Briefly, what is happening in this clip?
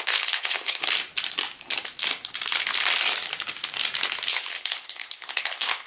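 Blind-box packaging handled and opened by hand: plastic wrapping crinkling and crunching in spells.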